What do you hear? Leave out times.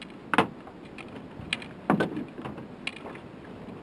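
Water lapping and slapping against a small boat's hull over a steady wash of wind and sea, with irregular sharp knocks and clicks scattered through it.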